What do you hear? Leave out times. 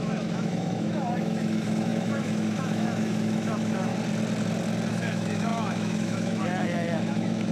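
An engine runs at a steady, unchanging pitch, with faint voices over it.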